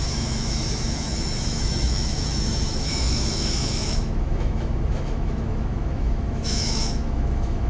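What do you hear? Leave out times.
Steady electric buzzing hum of a small motor, with a constant high whine over a low hum.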